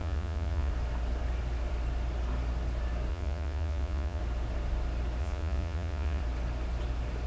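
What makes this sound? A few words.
hum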